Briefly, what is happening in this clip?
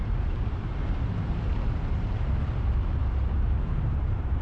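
Car driving on wet roads in the rain.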